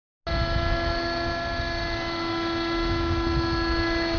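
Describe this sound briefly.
Electric RC helicopter in flight: a steady whine of motor and rotor, made of several held tones over a low rumble.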